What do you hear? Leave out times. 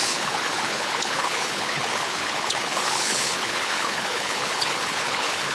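Steady rushing of flowing water from a stream or waterfall.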